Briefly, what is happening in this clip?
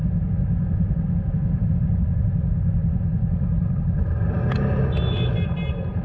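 Motorcycle engines idling in stopped street traffic, a steady low rumble.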